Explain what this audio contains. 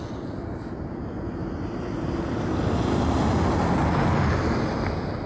Sound effects > Vehicles
A car passing by in Hervanta, Tampere. Recorded with Samsung phone.
car, engine